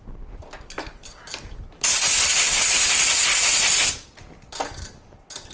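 A few short hissing spurts, then a loud, steady pressurised hiss lasting about two seconds, then more short spurts: a spray blast cleaning dirt off a CPU reballing stencil.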